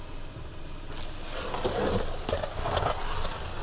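Rustling and scraping as a soaking-wet piece of carpet is pulled up off the van floor by hand, with a few light knocks, busiest in the middle.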